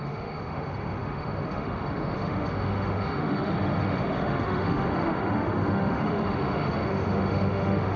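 A formation of Aérospatiale Alouette III helicopters flying past: a steady rotor drone with a thin, high turbine whine. It grows louder over the first few seconds as they approach, then holds.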